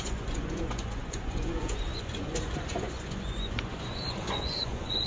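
Pigeons in a loft, faint: a few soft low coos in the first half, then short high chirps repeating about twice a second through the second half.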